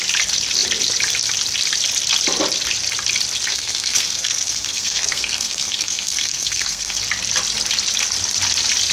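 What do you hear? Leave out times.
Whole fish deep-frying in hot oil in a steel wok: a steady sizzle with crackling.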